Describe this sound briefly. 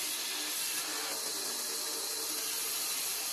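Large belt-driven vertical bandsaw running steadily with a constant hiss and a low hum, its blade cutting through a wooden board.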